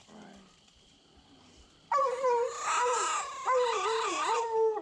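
Hunting hound baying: loud, long, wavering howls start about one and a half seconds in, after faint crickets.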